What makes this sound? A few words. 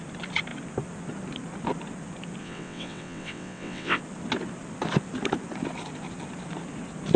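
soldering iron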